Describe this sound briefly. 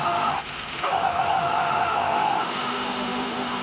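Handheld rotary grinder with a small abrasive buffing wheel grinding the rubber around a cut in a tyre sidewall, roughening it for repair. A steady whine, with two short dips.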